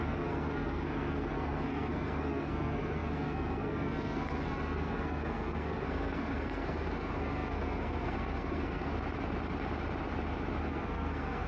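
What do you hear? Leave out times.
Helicopter flying overhead, its rotor making a steady low chopping beat, over a steady hum of heavy machinery.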